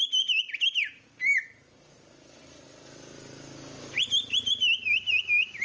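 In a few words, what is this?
leafbird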